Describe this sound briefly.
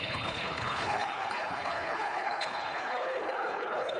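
Basketball game on a hardwood court in a large hall: the ball bouncing.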